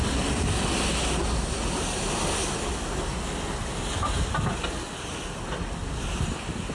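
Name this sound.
wind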